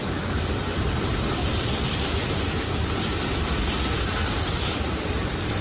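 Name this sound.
traffic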